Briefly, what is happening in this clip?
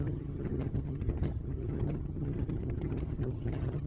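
Wind rushing over the microphone of a camera carried on a racing bicycle at speed: a loud, steady roar, with many small clicks and rattles scattered through it.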